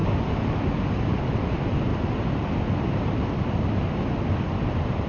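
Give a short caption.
Steady rush of wind over the microphone of a flex-wing microlight trike in powered flight, with the engine and propeller blended into the noise.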